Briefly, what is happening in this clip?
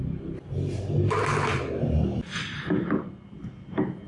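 Hand tool work on a small workpiece: a few irregular scraping and rubbing strokes.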